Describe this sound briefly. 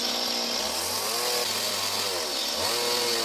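Chainsaw carving a wooden log, its engine revving up and dropping back over and over.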